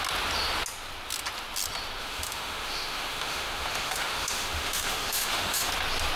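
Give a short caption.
Hand ratchet with a Torx T30 bit clicking in short irregular runs as it backs out the bolts holding brackets on the engine.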